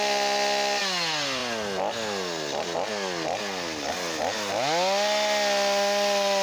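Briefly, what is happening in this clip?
Two-stroke chainsaw carving wood.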